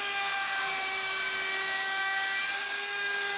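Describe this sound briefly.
Single-speed D-handle router with a profile bit switched on and spinning up to a steady high whine as it cuts a profile along the edge of a wooden board.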